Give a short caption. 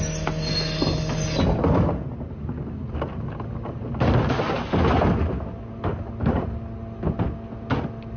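Garwood rear-loading garbage truck idling.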